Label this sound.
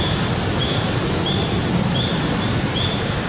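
animal chirps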